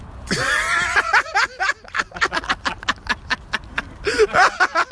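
Wordless voices: a drawn-out shout, then a quick run of short laughing bursts.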